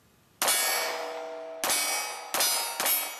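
Six shots from a Glock 43 single-stack 9mm pistol, the first about half a second in and the rest in quicker succession, each answered by the clang of a steel target ringing on after the hit.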